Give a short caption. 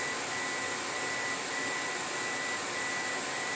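CNC laser engraving machine running as its head scans back and forth engraving a wood sheet: a steady rushing machine noise with a faint high tone that pulses on and off evenly.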